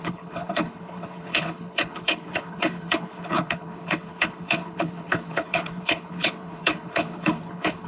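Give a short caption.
Knife chopping a carrot on a wooden cutting board.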